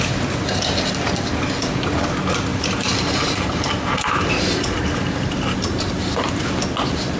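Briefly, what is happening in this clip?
Irregular small clicks and light handling noise of wire connectors being pulled apart by hand, as a cuckoo clock mechanism's wiring is disconnected at its plugs.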